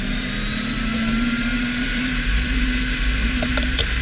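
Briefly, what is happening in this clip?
Fujitsu MBA3300RC 15,000 rpm SAS hard drive spinning up.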